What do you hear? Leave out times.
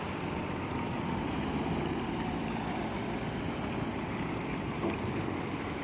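A steady engine hum mixed with wind noise on the microphone.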